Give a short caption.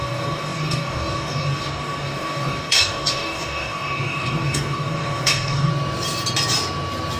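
Scattered metallic clinks and knocks of steel pieces being handled and struck during welding work on a steel fence.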